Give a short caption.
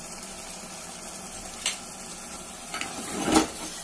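Chicken pieces sizzling in hot oil and masala in an open pressure cooker, a steady frying hiss.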